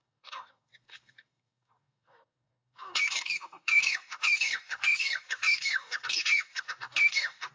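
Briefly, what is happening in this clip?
Grey francolins calling in bouts of rapid, short repeated notes.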